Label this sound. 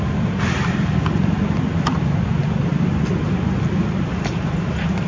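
rumble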